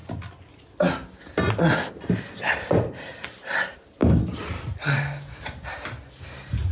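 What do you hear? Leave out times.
A man panting and gasping with exertion while straining to lift a loaded barbell in a deadlift.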